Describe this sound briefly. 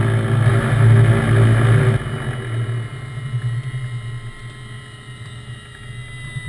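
Twin piston engines of a Piper PA-31-350 Navajo Chieftain idling.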